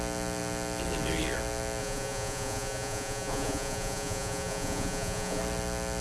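Steady electrical mains hum with a stack of harmonics, a constant buzz in the recording, with a faint brief sound about one and a half seconds in.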